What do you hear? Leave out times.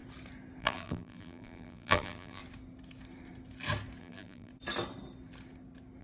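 Kitchen knife working a white onion on a cutting board.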